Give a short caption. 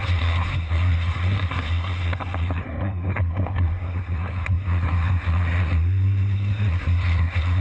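Wind rushing over the microphone of a camera mounted on a hang glider's wing in flight.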